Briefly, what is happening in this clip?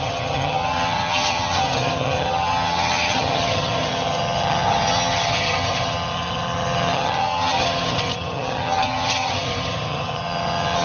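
Ryu backpack brush cutter's two-stroke engine running at high speed while cutting thick tall grass.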